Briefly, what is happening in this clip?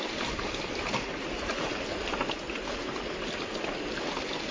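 Heavy rain falling steadily, with many small, sharp drop impacts through it.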